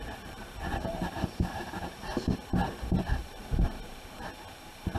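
Pencil writing on paper: faint scratching strokes with about half a dozen short taps as the pencil meets the page, most of them in the middle of the stretch.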